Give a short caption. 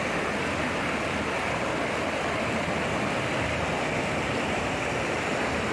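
Shallow mountain stream rushing over rocks, a steady rush of water.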